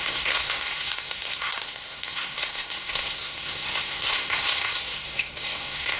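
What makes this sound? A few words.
spray can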